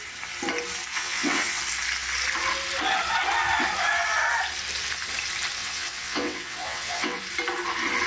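Chopped onion sizzling in hot oil in a small frying pan as the sofrito is started, stirred with a metal slotted spoon that scrapes and taps against the pan again and again.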